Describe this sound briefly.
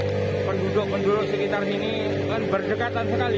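Fire truck's diesel engine running steadily with an even hum while driving its pump to draw water from a canal through a suction hose. Voices in the background.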